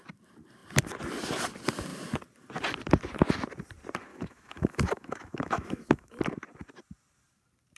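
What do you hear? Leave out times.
Handling noise: irregular clicks, taps and rustling as plastic dolls are moved about on a shag rug and the recording phone is handled.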